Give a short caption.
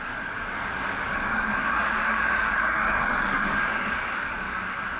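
A car driving past on the road.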